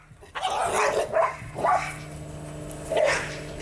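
Dogs barking in play: a few short, sharp barks after a brief hush, then one loud bark about three seconds in, over a faint steady hum.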